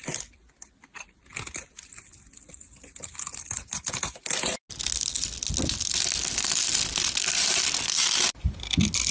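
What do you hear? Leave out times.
Knife slicing through bars of dry soap scored into a grid, with crisp crunching and crumbling as the small soap cubes and slivers break away. It comes in bursts of strokes separated by brief quiet gaps.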